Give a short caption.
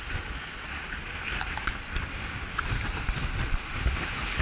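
Sailing trimaran moving fast through the sea.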